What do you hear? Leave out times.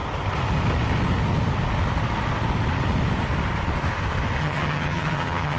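Wind buffeting the microphone at downhill longboarding speed, over the rolling of longboard wheels on asphalt. It is a loud, steady rush, heaviest in the low end, with a faint steady whine.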